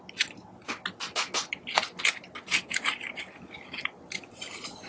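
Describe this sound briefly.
Spatula scraping and crumbling pressed glitter eyeshadow out of its palette pans: irregular crisp, crunchy scratching and clicking, coming in quick clusters with short pauses between them.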